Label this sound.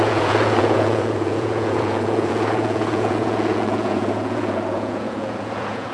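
helicopter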